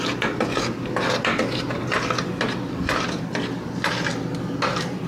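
Stirring utensil scraping and knocking against the sides and bottom of a stainless steel saucepan as a thick, lumpy cocoa, sugar and water mixture is stirred, in irregular clinks about two a second.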